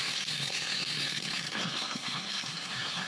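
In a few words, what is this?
bicycle hub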